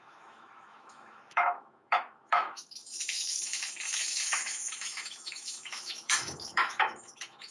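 A metal spoon knocks three times against an iron kadai, then hot ghee with cloves and green cardamom pods sizzles loudly, breaking into scattered crackles near the end.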